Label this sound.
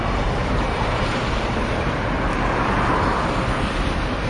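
freight train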